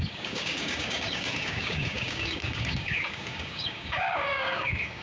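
Chickens flapping their wings in a rapid flutter, with a short, louder chicken squawk about three and a half seconds in.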